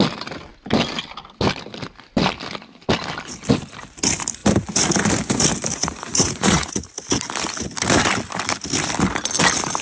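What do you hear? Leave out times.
Thin ice over shallow water cracking and breaking underfoot.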